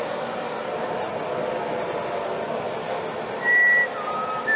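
A person whistling a few notes, starting about three and a half seconds in: a held high note, a lower note, then a wavering one. Underneath is a steady rushing background noise.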